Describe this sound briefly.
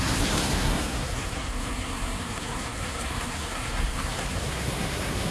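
Steady outdoor hiss of wind and rain in autumn woods, with gusty wind rumble on the microphone.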